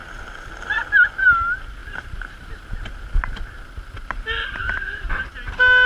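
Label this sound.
car horn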